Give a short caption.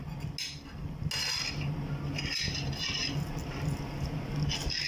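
Water poured into gram-flour batter and mixed in a steel bowl, a steady scraping swish.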